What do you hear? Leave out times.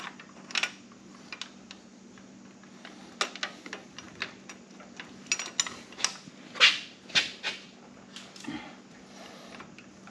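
Irregular clicks and taps of hand tools and metal bolts against a motorcycle's frame as parts are fitted back together and snugged up, over a steady low hum.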